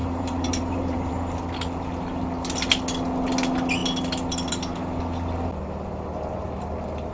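Small metallic clicks and clinks from a hand tube bender and a brake line being worked as the line is bent to 90 degrees. The clicks come in two clusters in the middle, over a steady low hum that drops away about five seconds in.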